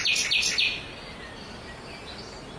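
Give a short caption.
Birds singing.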